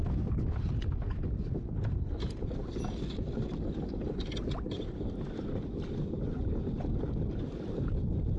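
Wind buffeting an action-camera microphone over water slapping against a kayak hull, a steady rumble with a few faint clicks.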